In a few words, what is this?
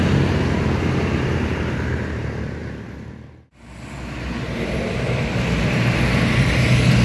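truck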